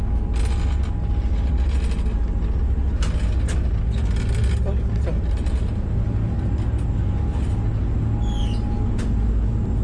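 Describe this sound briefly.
Steady low drone of a fast passenger ferry's engines and hull, heard from inside the cabin, with a faint steady whine above it. A few short clicks and knocks sound over it.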